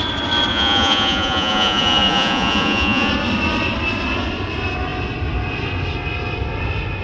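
Nissan Versa's four-cylinder engine running under the open hood, with a high whine that falls slowly in pitch throughout.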